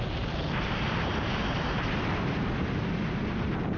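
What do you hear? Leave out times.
Wind rushing and buffeting over a chest-mounted action camera's microphone as a steel dive coaster train runs at speed through its course, with a steady rumble underneath.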